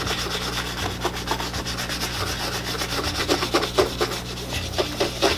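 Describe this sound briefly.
A shoe brush buffing the leather upper of a black cap toe oxford in quick back-and-forth strokes, a fast scratchy rubbing that goes on steadily, as polish is worked into the leather.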